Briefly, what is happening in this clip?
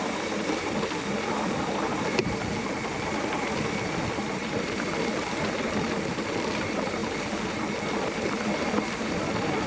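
Mountain bike rolling over a rough, dry chalk track: a steady rushing noise of tyres on the ground and air past the bike, with two sharp knocks along the way.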